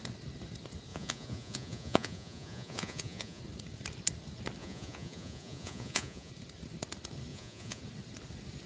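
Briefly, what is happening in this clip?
Wood fire of sticks and split logs crackling and popping in a cinder-block stove: a steady scatter of small irregular pops, with a few louder snaps now and then.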